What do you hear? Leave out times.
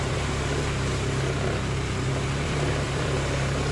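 Engine of a Polaris side-by-side utility vehicle running steadily while driving.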